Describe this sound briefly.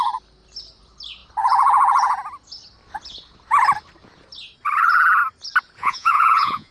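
Ostrich chicks calling: a series of about a dozen short, rounded calls over a faster chatter of high chirps.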